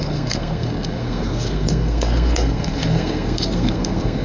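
Small hard-plastic clicks and light handling as translucent plastic propeller pieces are pushed onto pegs of a transforming toy robot, with two sharper clicks a little under a second apart around two seconds in.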